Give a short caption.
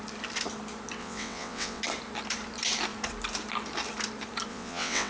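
Close-miked chewing of beef stew and rice: wet mouth clicks and smacks at an uneven pace, over a steady low hum.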